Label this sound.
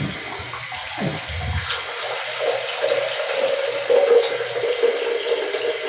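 faucet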